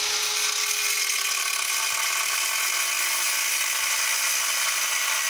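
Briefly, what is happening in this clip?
Electric angle grinder cutting steel angle iron.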